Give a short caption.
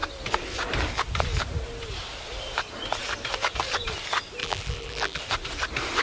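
Flat paintbrush loaded with thinned Mod Podge scrubbing back and forth over the plastic square drills of a diamond painting, a run of small irregular clicks and scratches as the bristles drag across the faceted drills.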